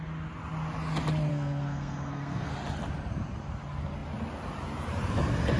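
Highway traffic passing close: engines and tyre noise, with a low engine hum whose note drops about a second in as a vehicle goes by. A Mercedes-Benz coach's engine grows louder as it draws alongside near the end.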